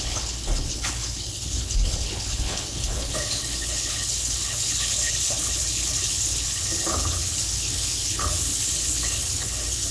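A teaspoon of butter melting in a nonstick frying pan on low heat, giving a faint, steady sizzle that grows a little louder from about three seconds in, as it is pushed around with a silicone spatula. A light knock comes about one and a half seconds in.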